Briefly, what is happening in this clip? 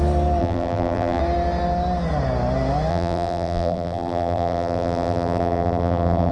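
Engine revving up and down several times over a steady low engine drone.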